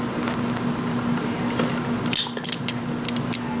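Small clicks from handling a die-cast toy car: the opening hood of a Greenlight '69 Mustang Boss snapped shut about two seconds in, followed by a few lighter ticks of fingers on the car, over a faint steady hum.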